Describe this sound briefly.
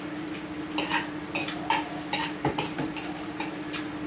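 Chopsticks and spoons clinking and tapping against bowls and plates while eating.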